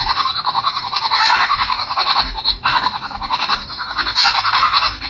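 Hissing static with a fast, uneven flutter.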